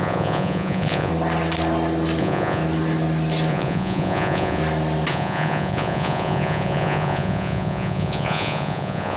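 A steady, even-pitched mechanical hum like a running engine, with scattered faint clicks and one sharp pop about five seconds in.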